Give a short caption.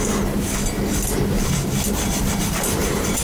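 Wire scalp massager's prongs scratching and rubbing through short-cropped hair close to the microphone: a dry rasping in quick repeated strokes, with a faint steady hum underneath.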